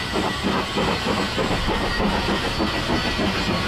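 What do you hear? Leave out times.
Steam locomotive exhaust beats from BR Standard Class 4MT 2-6-0 No. 76017, a two-cylinder engine working under steam.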